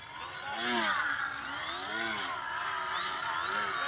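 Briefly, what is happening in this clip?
Electric motor and propeller of a DW Foamies Juka 40 foam RC aerobatic plane, a whine that rises and falls in pitch several times as the throttle is worked.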